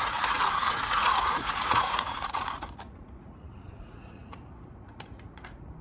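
1Zpresso JX-pro hand coffee grinder crunching beans as its crank is turned, a dense crackling that stops abruptly about two and a half seconds in, followed by a few faint clicks.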